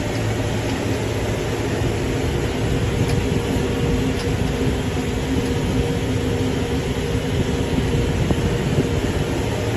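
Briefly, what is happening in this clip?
Tractor engine running steadily under load, heard from inside the cab while it pulls a rotary hay rake across the field.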